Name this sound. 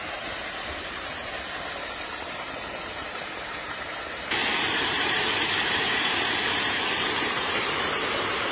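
stream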